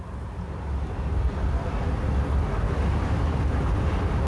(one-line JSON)
{"title": "대한민국 서울특별시 서초구 올림픽대로 683 잠수교 - Han river, Jamsu Bridge", "date": "2019-07-26 14:18:00", "description": "Han river, Jamsu Bridge, Bus Stop, Cars passing by\n한강 잠수교, 버스정류장, 낮은 물소리, 버스", "latitude": "37.51", "longitude": "127.00", "altitude": "5", "timezone": "Asia/Seoul"}